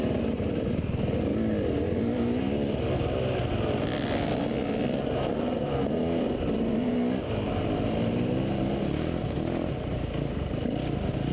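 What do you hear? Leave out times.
Off-road motorcycle engine running under changing throttle while riding a trail. Its pitch rises and drops back over and over as it revs up and shifts.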